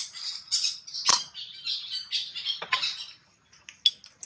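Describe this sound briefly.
Dry fallen leaves crackling and rustling in quick, irregular bursts as a macaque handles and picks through them.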